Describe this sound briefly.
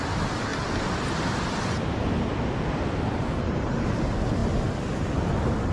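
Ocean surf washing over a rock ledge.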